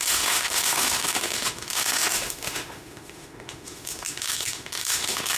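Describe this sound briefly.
Foil trading-card pack wrapper being crinkled and torn open by hand, in several bouts with short pauses between them.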